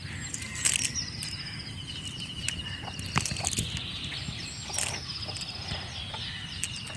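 Cast net and small fish being handled on wet mud: rustling net mesh, soft clicks and slaps of fish, with a few louder crackles. Short, high, rapid trills repeat in the background every second or two.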